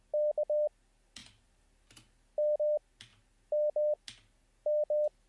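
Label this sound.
Morse code tone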